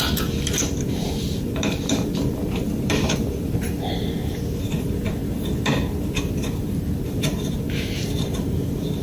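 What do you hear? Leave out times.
Small irregular metallic clicks and ticks of a hex key turning bolts into the metal plates of a desktop CNC router.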